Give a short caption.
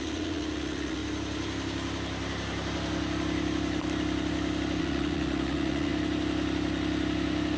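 Kubota D1105 three-cylinder diesel engine running.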